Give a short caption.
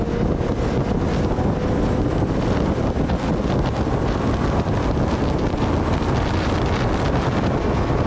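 Green Kawasaki sport bike cruising at highway speed: heavy wind rushing over the microphone, with the engine's steady tone underneath.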